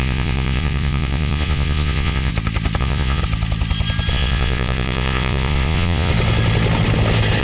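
Bell UH-1 'Huey' helicopter lifting off and flying, its two-bladed main rotor chopping in a rapid, even thump of about ten beats a second over a steady low engine hum, slowly getting louder.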